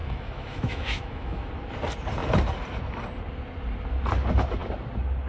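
Jeep Gladiator Rubicon on an off-road trail: a steady low engine rumble with clusters of clunks and rattles about half a second in, around two and a half seconds in and again around four and a half seconds in.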